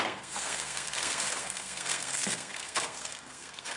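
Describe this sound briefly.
Plastic courier satchel and bubble wrap handled and pulled apart by hand.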